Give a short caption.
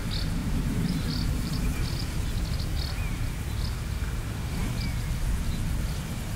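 Countryside ambience: a steady low rumble with short, high chirps repeating irregularly throughout.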